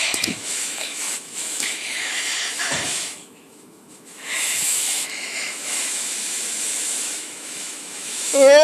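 Rustling, rubbing noise with a brief pause about halfway, then near the end a child's loud, high-pitched squeal whose pitch slides up and down.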